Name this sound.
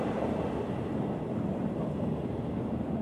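freight train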